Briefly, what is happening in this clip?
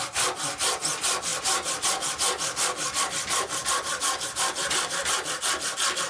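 Silky Sugoi 360 mm Japanese pull saw cutting through a block of wood clamped in a bench vise, in fast, evenly repeated strokes without a break.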